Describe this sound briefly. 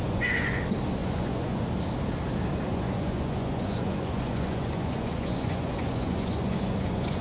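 Outdoor park ambience.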